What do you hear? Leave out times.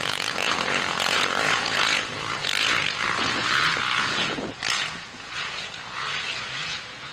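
Several motocross dirt bike engines racing past, revving up and down through the gears as they pass on the track.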